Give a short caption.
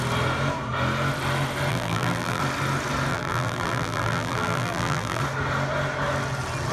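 Demolition derby truck engines running at speed in the arena.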